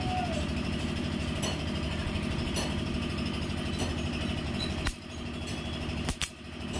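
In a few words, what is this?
engine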